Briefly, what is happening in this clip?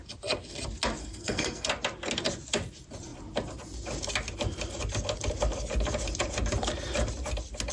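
Ratchet and socket clicking as the bottom bolt of a rear brake caliper is undone.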